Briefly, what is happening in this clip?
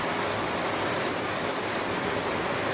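Flat of a carbon-steel Sabatier chef's knife blade rubbed back and forth on a wet whetstone, a steady gritty scraping as the surface rust is worked off.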